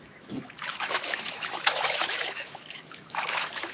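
Water splashing against a kayak as a hooked bass thrashes at the surface while it is brought in: a long stretch of splashing, then a shorter burst near the end.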